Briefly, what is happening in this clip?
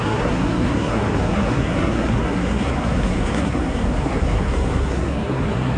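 Bus engine droning steadily under road and tyre noise while the bus travels along the highway, heard from inside the passenger cabin.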